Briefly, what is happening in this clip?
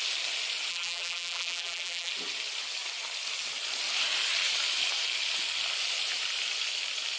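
Pieces of katla fish sizzling in hot mustard oil in a wok.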